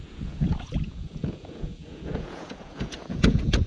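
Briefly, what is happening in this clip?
Irregular knocks and clatter on a plastic fishing kayak as a freshly landed flounder is handled on board, over a low wind rumble on the microphone.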